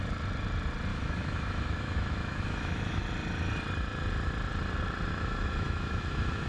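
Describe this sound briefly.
Moto Guzzi Falcone's single-cylinder engine pulling away and accelerating, its note rising and falling with a few brief breaks as it changes up. Wind buffeting on the microphone grows louder as speed builds.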